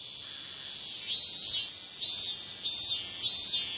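Insects chirping: a steady high buzz, with about five louder trills of under half a second each, starting about a second in.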